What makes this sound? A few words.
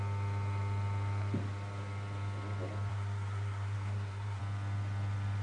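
mains hum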